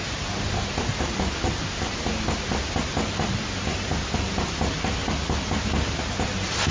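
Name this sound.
coloured pencil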